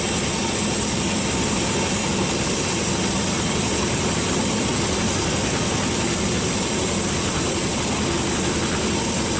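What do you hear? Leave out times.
Sawmill band saw running and ripping lengthwise through a teak log: a steady machine drone under the hiss of the blade in the wood.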